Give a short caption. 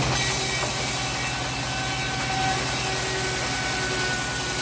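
Homemade bandsaw mill running steadily while its blade rips a teak beam lengthwise into planks.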